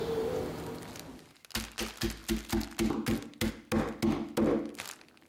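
Roasted peanuts in a plastic bag being pounded with a wooden tool to crush them: about a dozen sharp knocks, roughly four a second.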